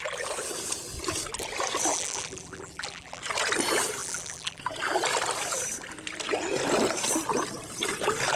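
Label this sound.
rowing oars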